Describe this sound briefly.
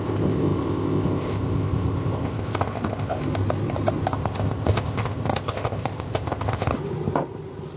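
Metal potato masher working boiled potatoes in a stainless steel pot, with rapid clicks and scrapes of the masher against the pot over a steady hum.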